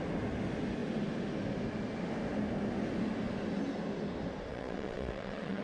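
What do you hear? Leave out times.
PKP Intercity passenger train, hauled by an electric locomotive, passing through a station at speed. The noise builds as the locomotive approaches.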